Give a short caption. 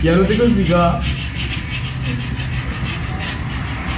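Hand rubbing along the rim of a bare alloy motorcycle wheel, cleaning it before the tubeless tyre goes on.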